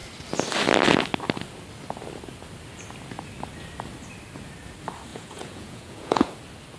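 A loud rustling crunch about half a second in, then scattered light clicks and ticks, with two sharper ones near the end: a handheld camera moved about over dry leaf and needle litter.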